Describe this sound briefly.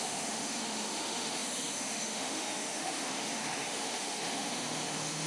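Sonalika 750 tractor's diesel engine running steadily under heavy load while it drags a disc harrow through dry soil.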